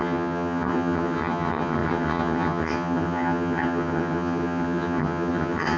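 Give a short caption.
A spoon knocking and clinking against a glass mixing bowl while stirring a thick mixture, in several separate strikes.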